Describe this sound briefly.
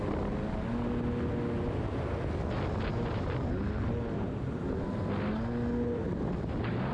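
Yamaha GP800R jet ski's two-stroke twin-cylinder engine running under way, its pitch rising and falling again and again as the throttle is worked.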